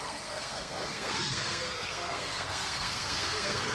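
Electric 1/10 2wd RC buggies racing on an indoor dirt track: a high-pitched motor and tyre whir that swells about one and a half seconds in as cars pass, over the echoing noise of the hall.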